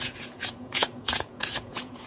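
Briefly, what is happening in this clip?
A deck of tarot cards being shuffled by hand.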